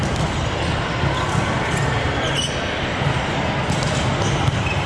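Echoing din of a multi-court volleyball hall: volleyballs knocking and bouncing on the hard courts, scattered irregularly over a steady background of many people.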